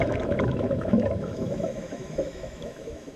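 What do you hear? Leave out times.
Scuba diver breathing through a regulator, heard underwater: a thin hiss on each inhale.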